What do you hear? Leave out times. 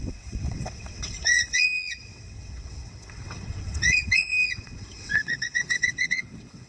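A hawk-eagle calling.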